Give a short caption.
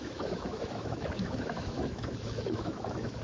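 Kayak paddle blades dipping and splashing in the water as the kayak is paddled along, with wind on the microphone.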